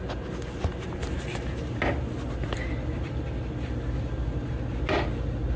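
A few short, sharp taps or clicks over a faint steady hum, one about two seconds in and the loudest about five seconds in.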